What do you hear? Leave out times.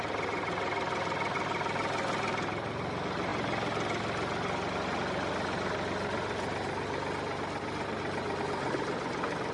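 Motor of a homemade mini tractor running steadily as the tractor drives along, with a rattling, knocking mechanical tone.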